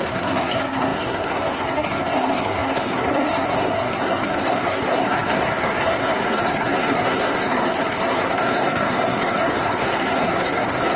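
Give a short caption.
Metal lathe spinning a Ford CD4E automatic transmission's torque converter while the lathe tool cuts its steel shell open. The sound is a steady, loud machining noise with several held ringing tones and no break.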